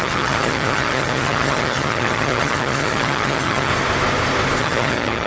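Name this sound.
motor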